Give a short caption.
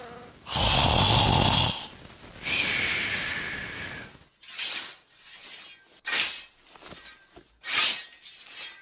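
Outdoor countryside ambience.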